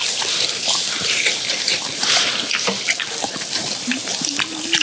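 Skewered chicken hearts sizzling and crackling over a charcoal grill, with scattered small clicks as the skewers are handled. A man's short voiced hum about four seconds in.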